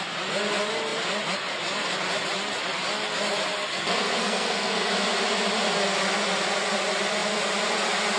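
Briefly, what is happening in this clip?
Several motocross motorcycle engines running hard and revving, their overlapping notes rising and falling as the riders work the throttle and shift.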